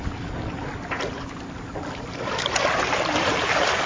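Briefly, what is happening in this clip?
Water splashing as a large redfish (red drum) thrashes at the surface beside the boat while it is lifted out.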